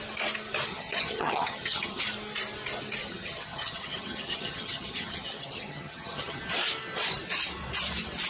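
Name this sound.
scraper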